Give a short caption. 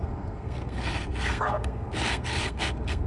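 Brittle Owens Corning three-tab asphalt shingle scraping and rubbing against the gritty, granule-shedding shingles around it as it is slid back into place, in several short strokes.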